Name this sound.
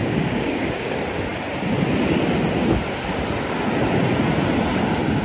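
ocean waves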